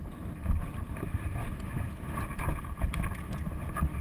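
Wind buffeting the action camera's microphone, with a few dull thumps and clicks from the bike and camera being handled, one near a second in and more near the end.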